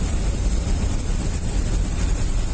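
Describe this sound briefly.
Truck engine and road noise heard inside the cab while cruising at speed: a loud, steady low drone, with a steady high-pitched tone over it.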